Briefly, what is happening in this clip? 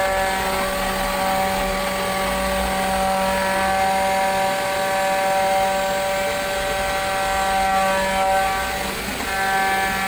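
CNC spindle turning at about 11,000 rpm, its three-flute end mill milling clear acrylic: a steady high whine with several pitched tones.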